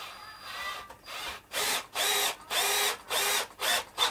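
Cordless drill-driver driving screws into the wooden box panels, first running softly, then in a quick string of short, loud trigger spurts in the second half.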